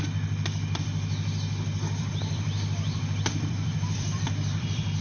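Chalk tapping and scratching on a blackboard as a word is written, a few sharp taps among lighter strokes. Under it runs a steady low hum.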